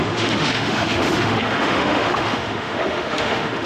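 Water rushing and wind noise aboard an offshore fishing boat, with scattered light clicks and knocks.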